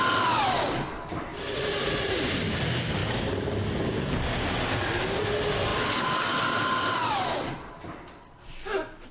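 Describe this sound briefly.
High-power electric go-kart motor whining at full throttle, with the drive tyres spinning and scrubbing on a concrete floor.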